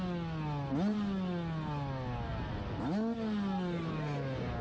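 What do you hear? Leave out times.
The two-stroke single engine of a 2017 Yamaha YZ125 dirt bike is revved in about five quick blips, each rising sharply and falling away.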